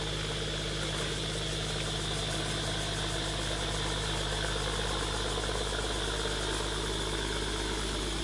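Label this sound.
engine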